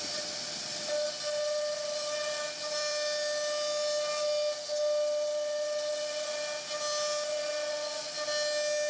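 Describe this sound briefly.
CNC router spindle running with a steady high whine while its bit carves relief patterns into a wooden door panel, with a hiss of cutting.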